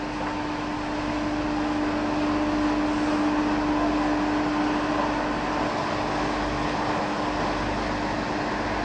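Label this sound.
machinery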